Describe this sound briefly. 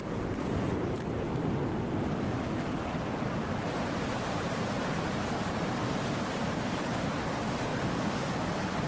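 Steady rushing roar of the flooded Huron River's whitewater rapids, swollen over its banks by rain and snowmelt.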